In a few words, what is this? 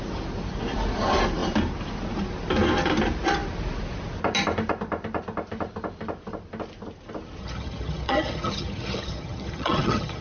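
pressure cooker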